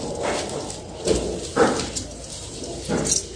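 Grass broom sweeping a tiled floor: a handful of short, soft swishes of the bristles across the tiles, spaced irregularly.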